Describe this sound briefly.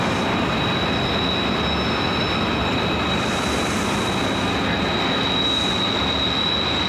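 Freight train noise, a continuous loud rumble with train wheels squealing in one steady, high-pitched whine over it.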